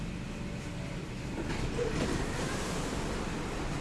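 Steady rumble and hiss of an MTR K-Train carriage interior as the train reaches its terminus. The noise grows a little louder about halfway through.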